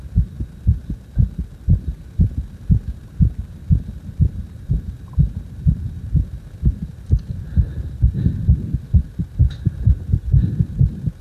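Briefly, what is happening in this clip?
Recorded heartbeat with a strong pulse: a steady, regular run of low thumps.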